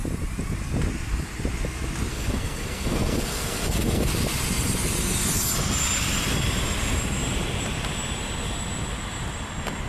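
MAZ-107 city bus pulling away from a stop and driving off, a steady engine and tyre rumble that is loudest about three to four seconds in.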